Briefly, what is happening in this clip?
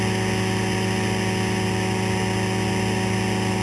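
Ultralight trike's engine running steadily in flight, with wind rushing past the aircraft.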